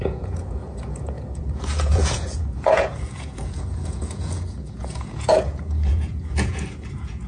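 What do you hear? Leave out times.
Hamster scrabbling at the foot of a painted wall: light scratches and scrapes, with a few sharp clicks.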